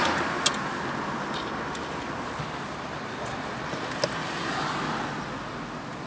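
Steady hum of car cabin and traffic noise inside a car. A few short, light clicks come through it, about a second in, at two seconds and past four seconds, as the glove compartment and sunglasses are handled.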